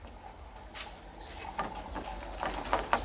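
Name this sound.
insects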